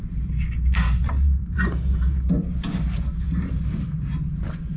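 A few light clicks and taps of stainless steel parts being handled at an espresso grinder, with one sharper click about a second in, over a low steady hum.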